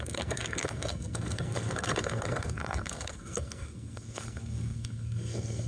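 Crinkling and tearing of a snack package of beef bites being opened: a quick run of crackles for about the first three seconds, then quieter handling.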